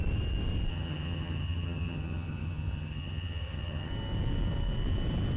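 Brushless electric motor (Sunnysky 1240 kV) spinning an 8x6 propeller on a flying Mini Talon FPV plane: a steady high whine over a low rumbling rush of air, the whine edging up a little in pitch about halfway through.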